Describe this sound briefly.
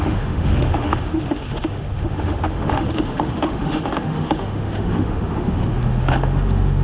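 Steady wind on the microphone and waves washing against a rock jetty, with scattered small clicks and rustles from a monofilament cast net being shaken out by hand.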